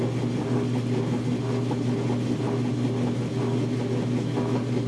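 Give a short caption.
Montgomery Ward wringer washer running: a steady electric-motor hum under the splash of water wrung from the clothes by the wringer rolls and pouring back into the tub.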